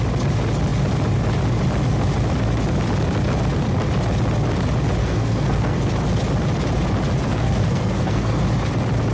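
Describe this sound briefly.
Belarus MTZ-80 tractor's four-cylinder diesel running steadily under load while a rear-mounted 165 cm corn stalk chopper cuts dry stalks, heard from inside the cab.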